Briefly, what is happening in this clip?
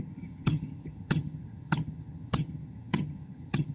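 Small hatchet chopping into the dry wood at the base of a dead tree trunk.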